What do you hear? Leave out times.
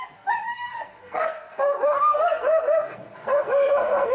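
Several huskies screaming together: a constant chorus of high-pitched yips, yelps and howls overlapping one another.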